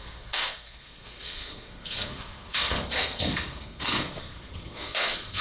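Sharp hand claps at an uneven pace: five loud claps with fainter ones between them.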